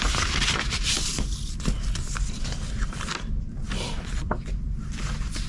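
Paper rustling and crinkling as sheets and a luggage label are pulled out of a paper envelope and handled, with a brief lull about three and a half seconds in.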